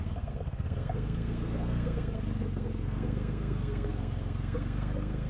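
Motorcycle engine running steadily at low speed, with the bells hung on passing cows and goats clattering.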